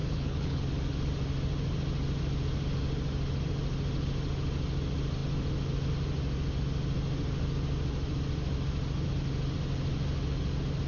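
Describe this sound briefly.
Helicopter in flight: a loud, steady drone, a strong low hum under an even hiss of engine, rotor and air noise.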